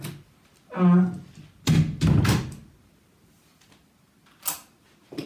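A room door being pushed shut, with two heavy thuds about one and a half seconds in and a few small knocks afterwards.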